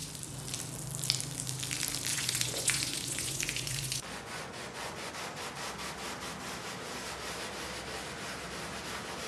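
A jet of water spraying onto a rug, a steady hiss with some sharp spatters over a low steady hum. About three and a half seconds in it changes abruptly to a hand brush scrubbing the wet, soapy rug pile in even back-and-forth strokes, about three a second.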